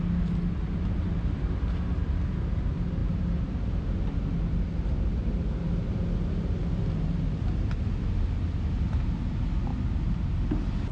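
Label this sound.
traffic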